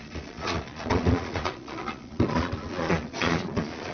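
LEGO minifigures and plastic bricks being handled and set down on a tabletop: a scattering of light clicks and taps.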